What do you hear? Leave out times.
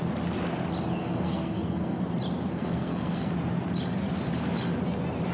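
Lakeshore ambience: small waves lapping on a stony shore over a steady low hum from a distant motor, with many short high ticks scattered throughout.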